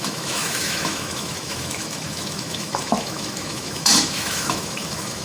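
Mutton biryani masala sizzling faintly in a nonstick wok as a silicone spatula stirs and scoops it, with a few light knocks and one sharp clack about three and a half seconds in.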